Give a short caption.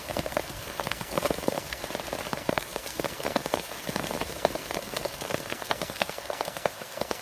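Steady rain falling, with many close individual drops striking throughout.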